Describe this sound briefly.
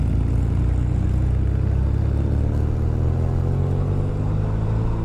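Norton Commando's parallel-twin engine pulling under way.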